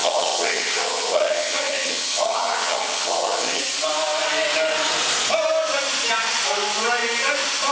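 A crowd of voices singing together, holding notes that move up and down in steps, over a steady hiss of steam venting from the Man Engine puppet.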